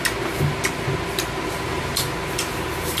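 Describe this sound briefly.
Metal chopsticks clicking and tapping against bowls and side-dish plates: about seven light, irregular clicks.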